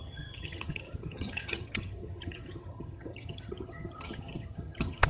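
A hand squishing spinach leaves through thin gram-flour batter in a steel bowl: irregular wet squelching and small clicks, with a sharper click about two seconds in and the loudest about five seconds in.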